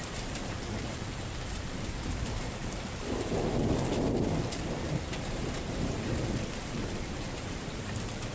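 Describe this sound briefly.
Steady rain falling, with low rolls of thunder rising and fading several times.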